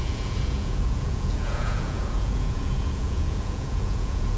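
Steady low rumble of room background noise, with a faint high steady hum above it.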